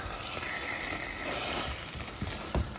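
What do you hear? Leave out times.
Spaghetti cooking in thick tomato sauce in a skillet, sizzling quietly as a silicone spatula stirs through it.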